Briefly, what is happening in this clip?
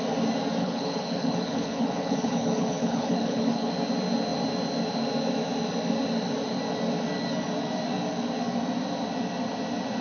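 Rotronics Flow Scan variable-speed flow bench blower running steadily: a rush of air with a high whine over it. It is drawing air through a stock Kawasaki Z1000 air filter, holding a set pressure of 1.5 inches of water while the airflow is measured.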